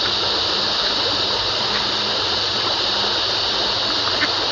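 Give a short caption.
Shallow creek running over gravel and stones: a steady rush of water, with a steady high-pitched whine over it.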